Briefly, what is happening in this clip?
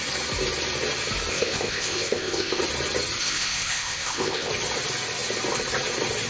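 Bathroom sink tap running as shaving soap is rinsed off the face.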